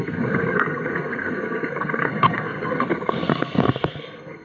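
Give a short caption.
Scuba diver breathing through a regulator underwater.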